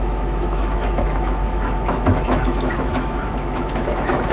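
Water sloshing and splashing in a bucket as hands rinse a halved western rock lobster, washing the gunk out of its head. The splashes come in short clusters, about two seconds in and again near the end, over a steady low hum.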